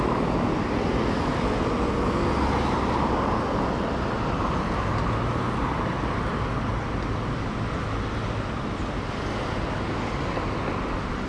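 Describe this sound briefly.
City road traffic: a steady wash of car engines and passing vehicles with a low rumble, heard from a moving bicycle.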